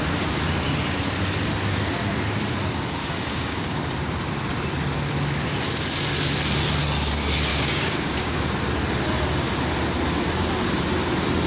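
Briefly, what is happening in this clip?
Roadside traffic: buses and cars running and passing.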